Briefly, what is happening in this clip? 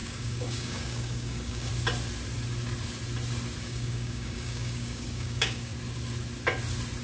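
Food sizzling in a stainless steel pot as a wooden spoon stirs it, with irregular knocks of the spoon against the side of the pot.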